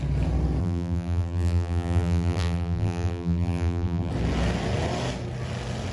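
Engines of several pickup trucks running and revving together. There is a single sharp bang about two and a half seconds in.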